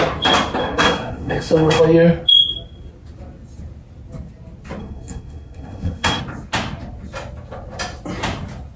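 Sharp metallic clicks and taps from a screwdriver working on the sheet-metal top of a clothes dryer, with a short, high ringing ping just before two and a half seconds in. A brief wordless grunt or hum from the worker comes around one and a half seconds in.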